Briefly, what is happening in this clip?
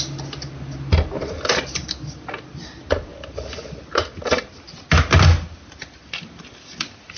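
Plastic and card stock handled on a craft table: a run of irregular clicks, taps and light rustles as a clear plastic case and paper pieces are moved about.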